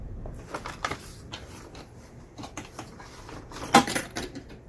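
Small plastic clicks and rattles of a compact Janome sewing machine being handled as its upper thread is threaded by hand. There is a sharper clatter of clicks about four seconds in.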